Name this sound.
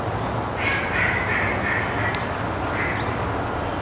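bird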